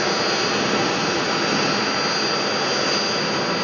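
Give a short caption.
Sikorsky Seahawk helicopter's twin turboshaft engines and rotors running on the ground.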